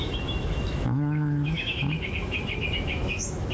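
A bird trilling: a rapid run of high chirps, about ten a second, lasting about a second and a half, over a steady low rumble. A short low hum sounds just before the trill.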